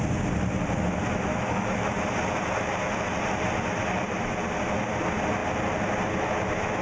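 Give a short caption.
Boeing 737 jet engines running loud and steady during the landing roll-out.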